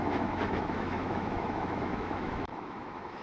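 Steady background noise: an even hiss with a low hum underneath, dropping in level a little before two and a half seconds in.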